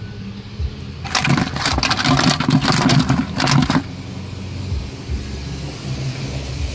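Freshly caught tilapia thrashing and flapping in a plastic bucket, a quick run of knocks and slaps that lasts just under three seconds, starting about a second in. A steady low motor hum runs underneath.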